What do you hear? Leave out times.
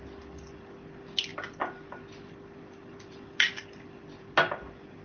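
A brown egg being cracked and opened into a small glass bowl.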